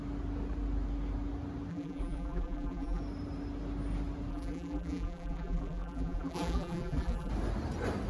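Kawasaki & CSR Sifang C151B metro train slowing into an underground station: steady running noise with a constant hum from inside the car. About six and a half seconds in, the hum stops and a sudden hiss of air starts as the train comes to a stop.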